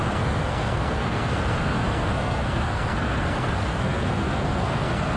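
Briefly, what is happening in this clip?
Steady in-flight noise of a motorglider, a constant drone and rush that does not change.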